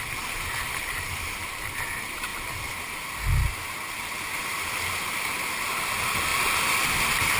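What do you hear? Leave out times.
Whitewater rapids rushing steadily, heard close up from a camera on a kayak's bow.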